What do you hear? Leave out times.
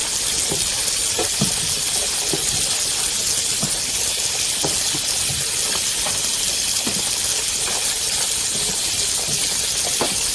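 Steady, unbroken rush of running water.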